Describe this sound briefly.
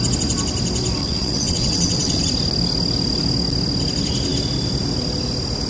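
Marsh ambience: a steady high-pitched insect chorus.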